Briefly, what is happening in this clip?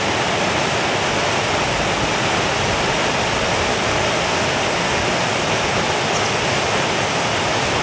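Steady rushing of a small river's water spilling over a low weir and flowing on.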